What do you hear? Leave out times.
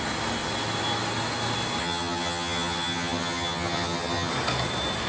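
Cordless drill driving a Crawler scaffold-moving device through its gear reduction while pulling a heavy motor coach under load.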